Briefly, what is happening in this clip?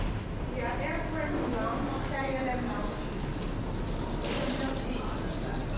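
Airport terminal concourse ambience.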